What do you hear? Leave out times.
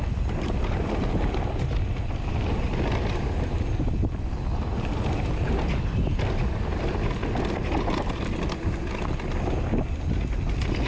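Electric mountain bike riding down a dirt singletrack strewn with dry leaves: a continuous low rumble and rattle of the tyres and frame over the ground, with wind on the microphone.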